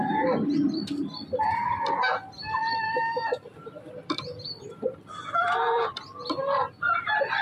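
Birds calling, a run of short, varied calls repeating every second or so, with a low rustle near the start.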